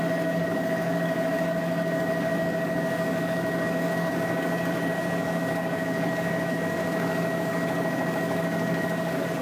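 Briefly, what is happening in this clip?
Helicopter cabin noise in flight: a steady whine of several held engine tones over the noise of the rotor and airflow.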